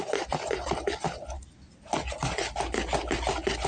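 Wire whisk stirring flour into a runny batter in a plastic bowl: quick clicking strokes, several a second, breaking off briefly about one and a half seconds in and then resuming.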